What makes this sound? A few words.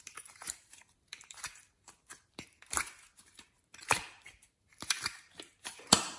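slime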